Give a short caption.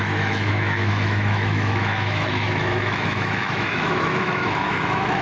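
Vibratory plate compactor's small petrol engine running steadily while the plate shakes and rattles over the ground.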